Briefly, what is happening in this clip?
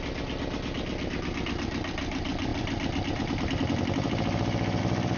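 Universal 5411 marine diesel engine running.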